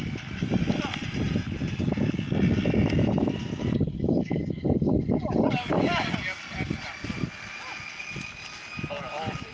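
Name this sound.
wind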